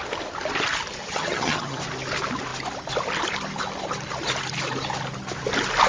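A koala paddling through water, with uneven splashing and sloshing of the strokes. A faint low steady drone runs underneath from about one and a half seconds in.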